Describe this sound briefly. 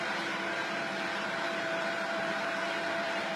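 Steady, loud mechanical running noise, unbroken throughout.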